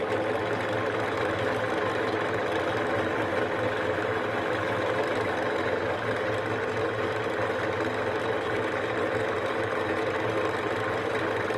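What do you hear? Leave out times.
Electric motor of a spindle buffing machine running steadily, its buffing wheel spinning against a carved wooden elephant as it is polished.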